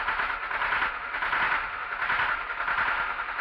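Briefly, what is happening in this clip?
Ural truck's YaMZ-238 V8 diesel running just after a cold start in frost, heard from inside the cab with the floor panels off. The engine has just been reassembled after a rear crankshaft oil seal replacement.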